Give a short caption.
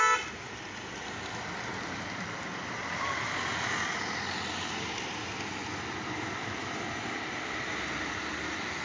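Road traffic on a hairpin bend.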